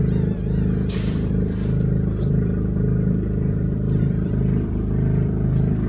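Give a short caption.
A boat's generator running steadily, a constant engine drone with a fast low pulse.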